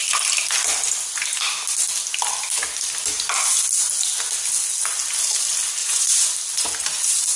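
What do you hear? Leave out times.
Urad dal vadas deep-frying in hot oil: a steady sizzle full of crackling pops.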